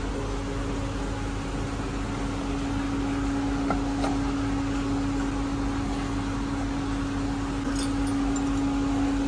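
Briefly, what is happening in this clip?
Precious-metal induction melting machine running with a steady, even hum.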